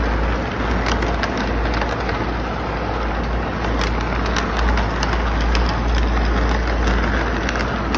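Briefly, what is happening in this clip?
Model train rolling along its track.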